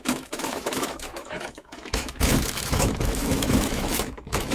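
Cardboard and plastic statue packaging being handled, giving rapid, irregular clicks and crinkles that get busier about halfway through.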